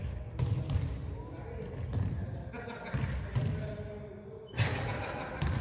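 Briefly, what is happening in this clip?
Basketball bouncing on a hardwood gym floor, a string of irregular thuds echoing around the large hall as the ball is dribbled up the court.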